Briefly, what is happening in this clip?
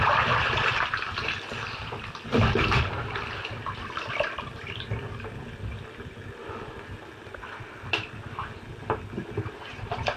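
Bathwater sloshing and splashing in a filled bathtub as legs in jeans and boots move through it, in several louder surges between quieter stretches.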